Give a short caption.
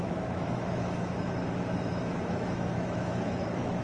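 Steady engine hum with a low drone and a fainter higher tone, unbroken throughout.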